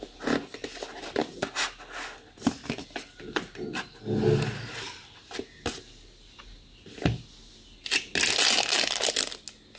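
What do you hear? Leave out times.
Cardboard box and plastic packaging of a pair of wireless earbuds being handled and opened by hand: scattered taps, clicks, scrapes and rustles.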